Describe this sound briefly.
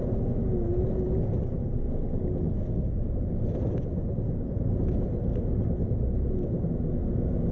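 Inside a 2008 Scania K310UB bus on the move: its 8.9-litre five-cylinder DC9 diesel and ZF Ecomat six-speed automatic running, with a whine rising and falling in pitch over the engine.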